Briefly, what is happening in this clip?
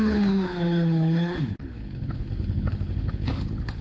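Chainsaw running at high revs in long bursts, its pitch rising, falling and sagging briefly before recovering.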